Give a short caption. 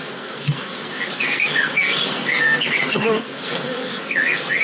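Honeybee colony buzzing over an open hive as a bee-covered brood frame is lifted out, with a few short knocks and scrapes of the frame being handled.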